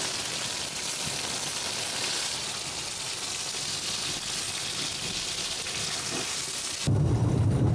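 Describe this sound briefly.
Heavy rain hissing through a thunderstorm.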